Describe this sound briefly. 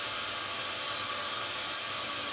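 Sawmill machinery running steadily: a log band saw mill with its dust-extraction blower, giving an even, airy hum with hiss and a few held tones. The sound stays level throughout.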